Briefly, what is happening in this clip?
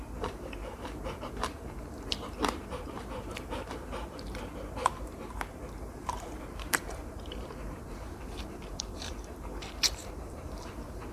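A person chewing a fresh plum.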